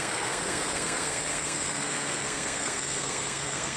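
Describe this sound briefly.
Electric motor and propeller of a Flyzone Beaver RC plane heard from an onboard camera in flight, over a steady rush of air.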